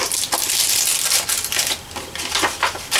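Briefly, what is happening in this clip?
Cardboard packaging, a paper leaflet and a plastic bag being handled and unpacked.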